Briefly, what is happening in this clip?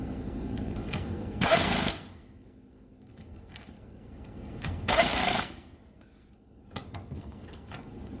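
Pneumatic ratchet on a long extension running bolts into a gear pump's relief valve cover.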